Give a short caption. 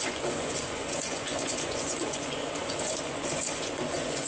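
Metal spoon stirring broken slate pencil sticks in a coconut shell, giving irregular light clicks and clinks as the pieces knock together and against the spoon.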